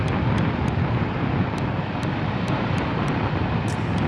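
Suzuki Gixxer 155's single-cylinder engine running steadily as the motorcycle rides along, under a dense, even rush of road and wind noise.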